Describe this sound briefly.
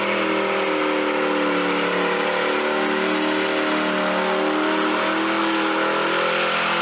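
Muscle car engine held at high revs during a burnout.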